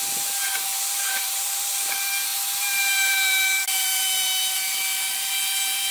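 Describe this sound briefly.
An electric power tool's motor switched on and running steadily, a high whine over a hiss.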